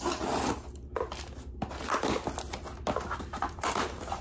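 Packaging being opened and handled by hand: a short rustle, then a string of sharp clicks and knocks at uneven gaps as the box and its contents are pulled apart.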